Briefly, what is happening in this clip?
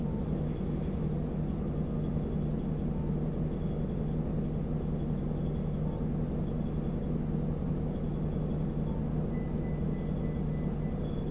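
Steady running drone of an Isuzu Erga non-step city bus (2TG-LV290Q3) and its 4HK1 four-cylinder turbodiesel, heard from on board. The drone holds steady throughout.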